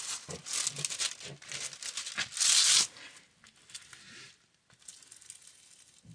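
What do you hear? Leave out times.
Clear plastic film on a diamond painting canvas crinkling as hands press and bend the canvas flat.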